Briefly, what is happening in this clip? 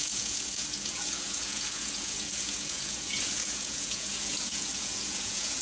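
Shiitake mushroom pieces sautéing in hot oil in a frying pan: a steady sizzle with scattered small pops and crackles.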